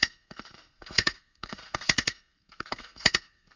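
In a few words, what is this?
machine gun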